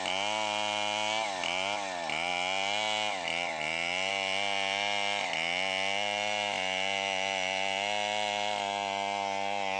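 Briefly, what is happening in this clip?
Shinsaw two-stroke chainsaw running at high revs while ripping a large acacia log lengthwise, its engine pitch wavering as the chain bites into the wood.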